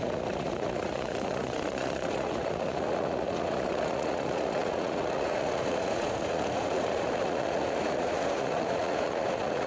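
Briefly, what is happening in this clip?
Small single-cylinder four-stroke minibike engine running steadily at cruising speed, mixed with a rushing noise of wind on the microphone.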